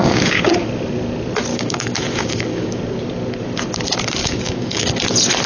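Foil wrapper of a baseball card pack crinkling and crackling in the hands, quieter midway, then dense, louder crinkling near the end as the pack is torn open.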